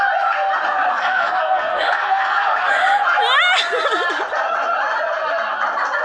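A group of men laughing together, many voices overlapping, with some excited calls and a quick high rising whoop about three seconds in.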